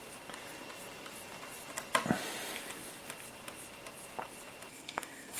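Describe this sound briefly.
Small hand tool and plastic model parts being handled.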